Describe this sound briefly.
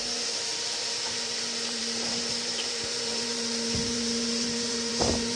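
A steady mechanical hum with overtones runs throughout.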